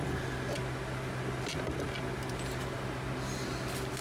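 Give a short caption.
A few light clicks and taps as a bamboo arrow shaft and a feather are handled on a workbench, over a steady low hum.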